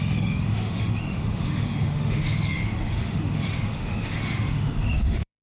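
A flock of gulls calling, many short cries that rise and fall and overlap one another, over a steady low rumble. It all cuts off suddenly near the end.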